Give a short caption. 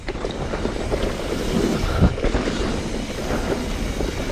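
Wind rushing over the camera microphone while a mountain bike rolls fast down a dirt trail, with tyres crunching over dirt and rocks and repeated knocks and clatter from the bike on the rough ground.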